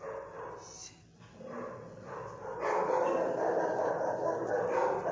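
Dogs barking in a shelter kennel block, scattered at first, then a loud, continuous din of barking from about three seconds in.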